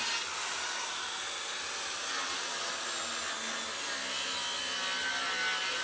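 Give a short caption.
Handheld circular saw running and cutting into a rotten wooden beam. Its pitch dips and rises as the blade bites into the decayed wood and eases off.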